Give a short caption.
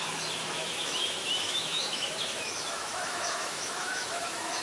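Outdoor bird chorus: many short chirps and twitters from small birds.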